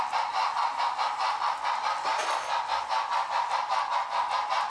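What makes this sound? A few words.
model train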